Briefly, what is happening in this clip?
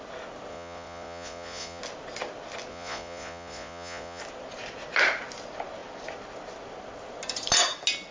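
A kitchen knife cutting wedges through a fruit tart, with faint crunches of the crust.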